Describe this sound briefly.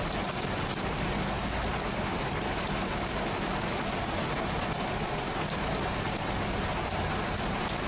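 Steady rain falling on rooftops, an even hiss without a break.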